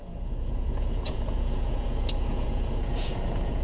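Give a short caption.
Semi truck's diesel engine idling steadily.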